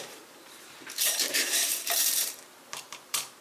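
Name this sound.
coffee beans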